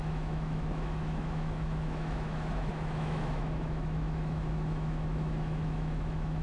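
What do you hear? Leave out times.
Scania G500's 13-litre six-cylinder diesel drones steadily at one low pitch, holding a 56-tonne truck and quad dog trailer in 7th gear on a steep freeway descent without the foot brakes. Road rumble runs underneath, and a few cars swish past.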